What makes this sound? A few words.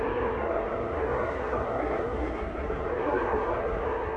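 jet engine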